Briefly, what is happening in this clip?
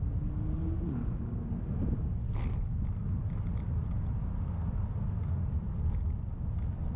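Steady low rumble of road and wind noise from travelling along at speed, with no clear change through the stretch.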